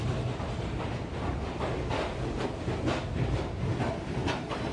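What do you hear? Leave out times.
New York City subway train rolling past.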